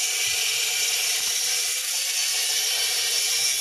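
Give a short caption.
Angle grinder with a cut-off wheel cutting through steel exhaust tubing: a loud, steady, high-pitched grinding with the motor's whine underneath.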